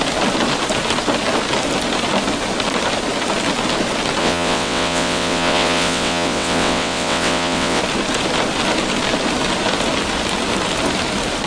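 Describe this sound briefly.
Steady rain: a soft, even hiss with many small drop taps scattered through it.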